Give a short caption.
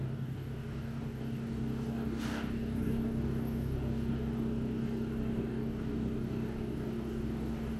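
Aston Martin DB11 AMR's twin-turbo V12 running at a slow crawl, a steady low engine note that grows louder as the car draws near.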